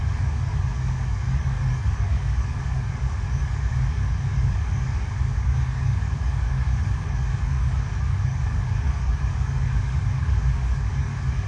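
Water rushing over the ride surface of an indoor artificial sheet-wave surf machine running with no rider: a steady low rumble with a fainter hiss above it.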